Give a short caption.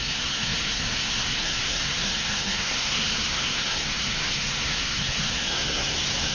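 Steady in-flight noise of a flexwing microlight trike cruising: an even hiss of wind and engine, with a faint steady hum beneath.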